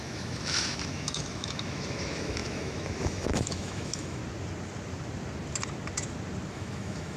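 Scattered small clicks and knocks of gloved hands and a tool handling a chainsaw's bar and chain, with the engine not running. One sharp knock, much louder than the rest, comes about three seconds in.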